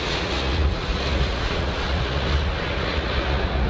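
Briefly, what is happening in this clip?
Airbus A400M Atlas's four turboprop engines and eight-bladed propellers droning as the aircraft passes low overhead with gear down.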